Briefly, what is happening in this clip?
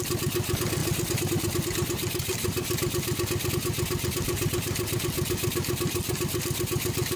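Small boat engine of an outrigger fishing boat running steadily at an even speed, with a fast, regular firing pulse.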